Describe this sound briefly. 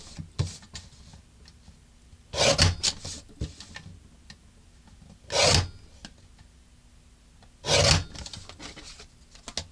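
A sliding-blade paper trimmer cutting thin strips off cardstock and patterned-paper card panels.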